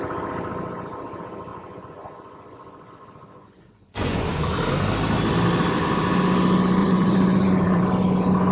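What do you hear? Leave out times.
Piper Cherokee PA-28-180's four-cylinder engine and propeller heard inside the cabin, droning at reduced landing power.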